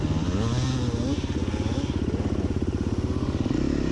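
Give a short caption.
Enduro dirt bike engine revving hard and unevenly on steep hill climbs.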